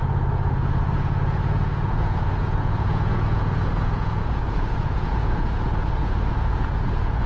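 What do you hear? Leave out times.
Triumph Speed Twin's parallel-twin engine running steadily at road speed under wind and road noise.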